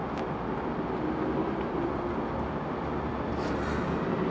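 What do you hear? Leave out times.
Steady city traffic noise.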